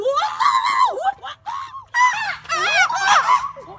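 Young women's high-pitched screams and squeals: several short cries in a row, their pitch swooping up and down.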